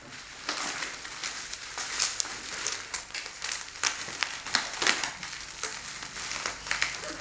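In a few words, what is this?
plastic bag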